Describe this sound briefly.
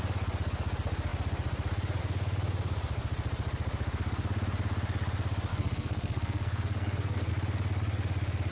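Polaris Ranger 570 EFI side-by-side's engine running with a steady low drone, under the loud rush of a fast stream over rocks.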